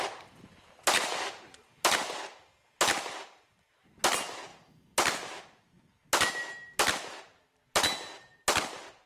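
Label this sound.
pistol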